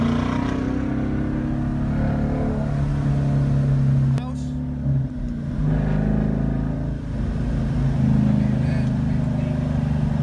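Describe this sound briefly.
Coyote V8 of a 2016 six-speed Ford Mustang, heard from inside the cabin while driving. It drones steadily at moderate revs and rises and falls in pitch a few times as it pulls and shifts.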